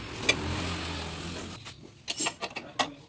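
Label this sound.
engine, ratchet wrench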